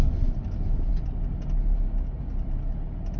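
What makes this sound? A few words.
pickup truck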